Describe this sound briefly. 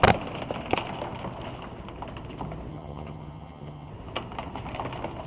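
Heavy rain falling steadily, with scattered sharp clicks of drops or hail striking.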